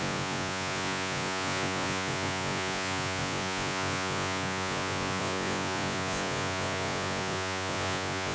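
Sewage overflow rushing through a brick sewer interceptor, heard up close: a steady, loud rush of water like about a million toilets flushing at once.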